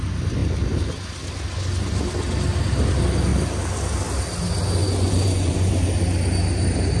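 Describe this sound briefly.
Union Pacific diesel locomotive passing at close range with a deep, steady engine rumble.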